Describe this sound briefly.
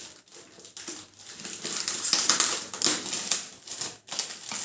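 Thin plastic packaging bag and tape crinkling and tearing as they are pulled off a fan base and pole.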